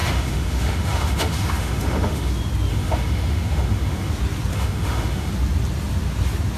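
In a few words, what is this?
person lifting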